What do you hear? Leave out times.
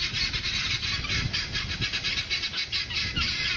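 A flock of helmeted guineafowl calling: a dense, rapid, harsh chattering of repeated squawks.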